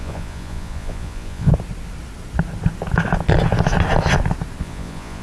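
Low steady rumble with scattered knocks and a louder clatter about three seconds in, the sound of someone moving about on a fibreglass boat.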